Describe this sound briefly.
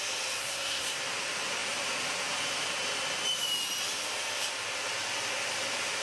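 Table saw starts up and runs with a steady whine while a plywood piece is pushed over the partly raised blade in several passes, cutting notches.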